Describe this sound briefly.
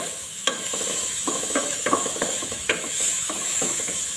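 Diced white onions sizzling in hot oil in a cooking pot, while a wooden spoon stirs them, scraping and knocking against the pot again and again.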